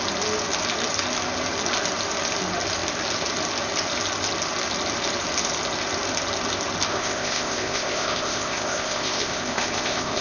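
Beef roast sizzling in hot fat in a metal roasting pan, a steady sizzle thick with fine crackles and pops.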